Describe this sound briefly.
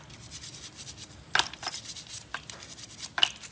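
Small metal screws and springs clinking and scraping against each other, the brush and the basin as they are scrubbed in a basin of dirty cleaning liquid, with many sharp irregular clinks.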